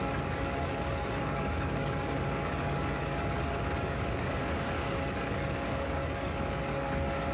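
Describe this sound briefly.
Cab sound of the X-class diesel-electric locomotive X31 running along the track.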